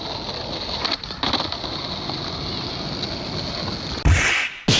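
Skateboard tail popping and the board landing on brick paving about half a second later, over steady wind noise. Two much louder heavy thumps follow near the end.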